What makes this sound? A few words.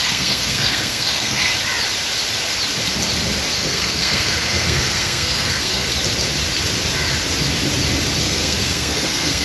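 rain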